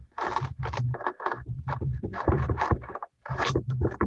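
Paper towel dabbed and rubbed against wet watercolor paper to lift paint into patterns: a series of about five short rubbing strokes.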